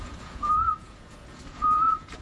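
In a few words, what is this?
whistle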